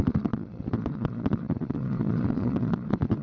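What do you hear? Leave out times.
Motorized bicycle's small engine running under way, its note rising and falling with the throttle. Frequent knocks and rattles come from the bike bouncing over a rough dirt trail, picked up by a phone on the handlebars.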